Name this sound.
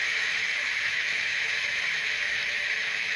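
fidget spinner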